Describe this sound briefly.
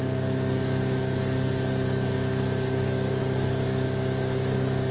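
Motorboats running at speed on open water.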